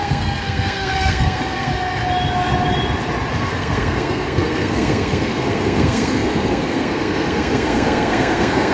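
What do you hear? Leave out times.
Mumbai suburban electric multiple-unit (EMU) local train running past: a steady rumble of wheels on the rails, with a whine from its electric traction motors that slowly falls in pitch as the coaches go by.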